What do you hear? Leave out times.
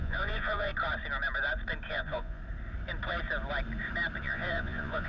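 A voice talking, thin and squeezed into the mid range as over a two-way radio, with a steady low wind rumble on the microphone beneath.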